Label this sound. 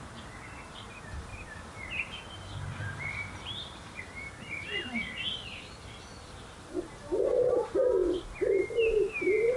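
birds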